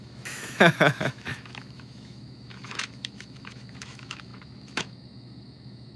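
A brief wordless voice sound, like a short chuckle or hum, about half a second in. Then scattered light rustles and ticks from a paper magazine and clothing being handled on a sofa, over a steady faint high-pitched hiss.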